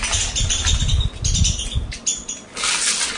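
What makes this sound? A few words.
chip packet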